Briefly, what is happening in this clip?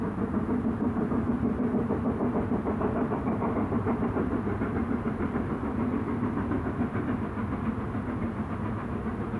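Exhaust beats of GWR Castle Class 5043, a four-cylinder 4-6-0 steam locomotive, working hard on the climb to the summit of Hatton Bank and heard from a distance as a rapid, even beat.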